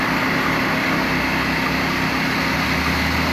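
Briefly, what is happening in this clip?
An engine running steadily at an even idle.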